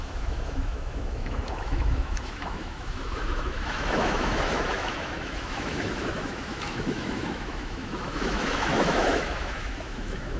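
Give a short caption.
Small waves lapping and washing up a sandy beach.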